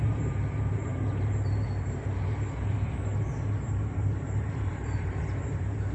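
A steady low hum or rumble with faint high chirps every couple of seconds.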